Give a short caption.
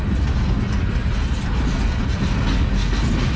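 Freight cars of a long manifest train rolling slowly past on the rails: a steady low rumble of wheels on track.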